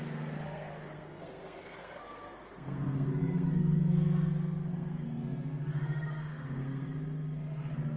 ZKM Museum
children at the intrance hall of the museum and sound of the installation of Alvin Lucier I ma sitting in the room